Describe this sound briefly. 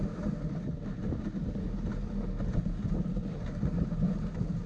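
Steady rushing and scraping of a dog-drawn rig gliding over packed snow, with wind buffeting the microphone.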